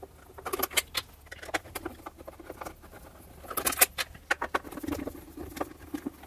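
T20 Torx screwdriver backing screws out of a sewing machine's sheet-metal base plate: light, irregular clicks and scrapes of the bit in the screw heads, and small steel screws clinking as they are handled.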